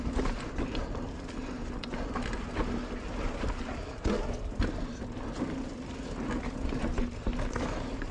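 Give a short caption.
Mountain bike riding over a rooty dirt singletrack: a steady rush of tyre and wind noise with frequent knocks and rattles as the bike hits roots.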